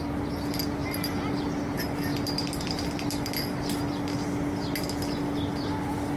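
Steady low hum with scattered short, high chirps and ticks from small birds.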